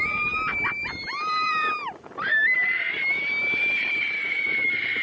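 Roller-coaster riders screaming: a few short high screams that fall away at their ends, then one long high scream held for nearly three seconds that cuts off near the end. The rumble of the coaster train runs under the first screams and stops about a second in.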